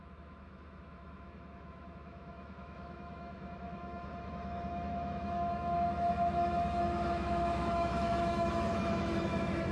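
Norfolk Southern diesel freight locomotives approaching and passing, their engines running with a steady whine over a low rumble that grows louder through the first half and stays loud.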